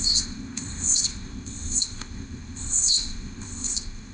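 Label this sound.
marker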